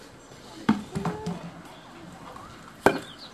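A young crocodile's jaws snapping shut three times in sharp, hard clacks, about a second apart at first and then after a two-second gap, as it strikes at a hand held in front of it.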